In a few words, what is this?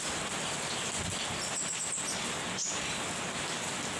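sunbird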